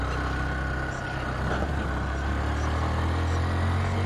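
Motorcycle engine running steadily while riding, its note holding even throughout.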